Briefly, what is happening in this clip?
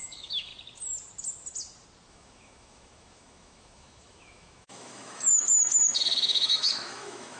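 Small songbirds calling: a few faint high chirps.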